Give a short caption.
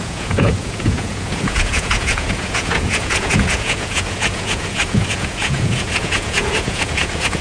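Mostly near silence, broken by faint handling of a steel mini-lathe compound slide.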